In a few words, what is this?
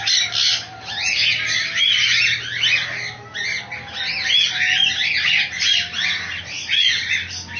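cage birds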